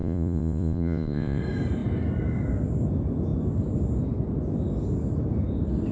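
Outdoor ambience: a steady low rumble, with a high thin chirp repeating about once a second. A distant bird's drawn-out call comes in about half a second in and lasts around two seconds.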